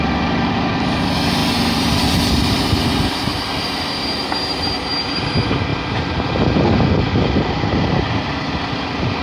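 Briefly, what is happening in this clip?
Refuse lorry's rear-loader bin lift and compactor hydraulics whining over the truck's engine, with wheelie bins clanking against the lifter. The whine holds steady.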